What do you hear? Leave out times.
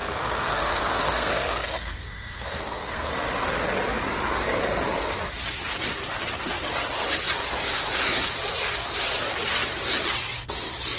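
Water spray from a hose nozzle hissing and splattering onto weathered cedar playset boards as they are washed.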